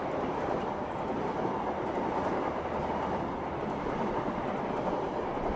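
Indonesian KAI passenger coaches passing close by at speed: a loud, steady rush of wheels on rails with faint wheel clacks over the rail joints.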